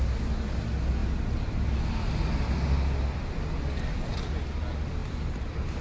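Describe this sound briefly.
Steady city street traffic noise, a low rumble of passing vehicles.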